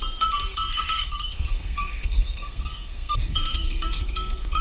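Sheep bells clinking over and over, each strike ringing on at the same few pitches, as the sheep graze and jostle. A faint wavering sheep bleat comes about three and a half seconds in.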